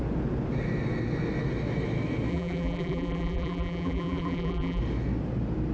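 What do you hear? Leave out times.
EMU3000 electric multiple unit moving off from an underground station platform: a steady low rumble.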